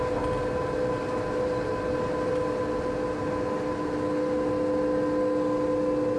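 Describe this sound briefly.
Von Roll MkIII monorail car travelling along its beam, heard from inside the car: a steady electric hum with two notes over constant running noise, the lower note starting just before and holding throughout.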